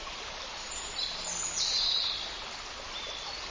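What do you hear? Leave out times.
Small birds chirping in quick, scattered phrases of high chirps, over a steady background hiss.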